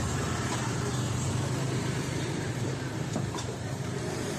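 Small motor scooter engine running close by and fading as it rides away, with market chatter behind it. A single sharp click about three and a half seconds in.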